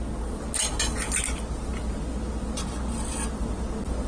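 A few light clicks and clinks of metal and glass as a small metal-framed glass tealight lantern is handled, in a quick cluster about a second in and fainter ones later, over a low steady hum.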